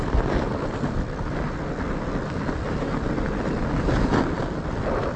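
Fat bike rolling downhill on a snowy, rutted singletrack: a steady rough rumble of the studded tyres on packed snow, with the bike rattling and wind hitting the action camera's microphone.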